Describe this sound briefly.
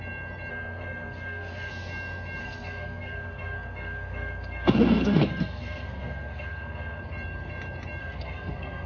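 Railroad crossing warning bell ringing in steady repeated strokes as a Metra commuter train rolls past with a low rumble.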